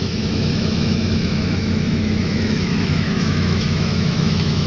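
Steady low hum of running machinery.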